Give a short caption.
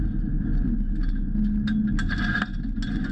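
BMW E46 Compact rally car heard from the cabin, driven hard on gravel. The engine note climbs under acceleration and drops back at each gear change, again and again, with sharp knocks and rattles from gravel striking the car.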